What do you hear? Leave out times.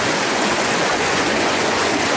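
Mountain stream running over bare rock slabs and spilling into a pool in small cascades: a steady, even rush of flowing water.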